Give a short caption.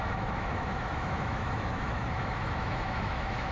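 Steady drone of a vehicle engine running at constant speed over a low rumble.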